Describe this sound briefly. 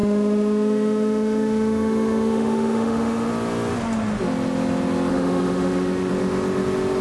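Toyota MR2 race car's engine heard from inside the cabin under load.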